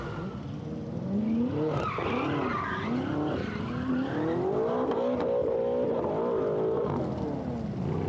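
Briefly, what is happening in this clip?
Modified BMW M5 F10 with an Akrapovic exhaust doing donuts: its twin-turbo V8 revs rise and fall over and over against screeching tyres.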